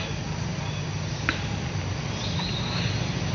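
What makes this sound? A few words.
forest ambience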